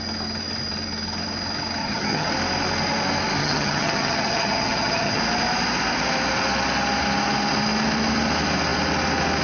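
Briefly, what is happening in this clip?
Diesel engines of a dump truck and an asphalt paver running steadily.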